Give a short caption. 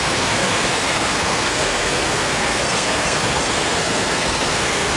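Large waterfall rushing down stepped rock ledges: a steady, unbroken wash of falling water.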